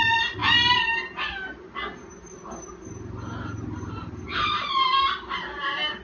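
A fearful puppy crying in high-pitched whines on the leash: two cries near the start and two more about four and a half seconds in.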